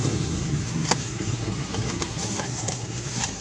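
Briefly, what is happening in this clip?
Bubble-wrap packaging rustling and crinkling as a glass cup is pulled out of it, with scattered light clicks and taps.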